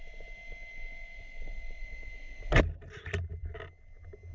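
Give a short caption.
Speargun shot heard underwater through the camera housing.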